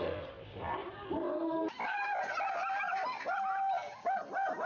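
Dog barking, rough and noisy at first, then from about two seconds in a quick run of high, yelping barks, about three a second.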